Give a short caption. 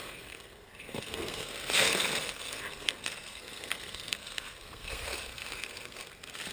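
Dry fallen leaves rustling and crunching in irregular bursts.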